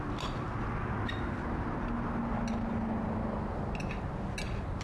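A few small, sharp clicks of cutlery against plates at a meal, about five spread through a quiet room tone.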